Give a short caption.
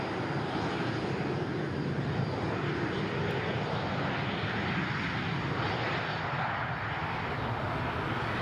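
Twin turbofan engines of a Cessna Citation Mustang (C510) business jet running at takeoff power through the takeoff roll and climb-out.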